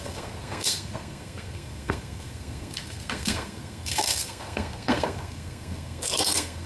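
Hands handling things on a craft table: aluminium foil crinkling around a tea light while a plastic spoon, glass pieces and tools are moved. There are about seven brief rustles and light clinks, the loudest a longer rustle about six seconds in.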